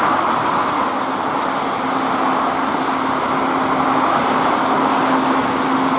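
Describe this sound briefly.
Boeing 777's twin jet engines running at taxi power as the airliner rolls past: a steady rush with a thin humming whine.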